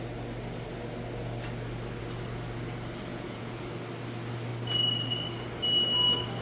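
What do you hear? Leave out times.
A stationary Bombardier Movia 456 metro train gives off a steady low hum with its doors open.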